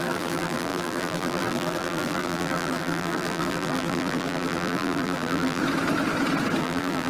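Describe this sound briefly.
A row of vintage Caterpillar and International Harvester crawler tractors, their engines idling together in a steady drone.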